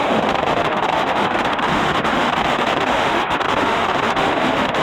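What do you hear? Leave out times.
Jet ski running at speed across choppy water, very loud: engine noise mixed with rushing wind and water spray.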